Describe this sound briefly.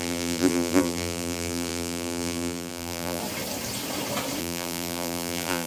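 Pieces of mackerel frying in hot oil in a wok.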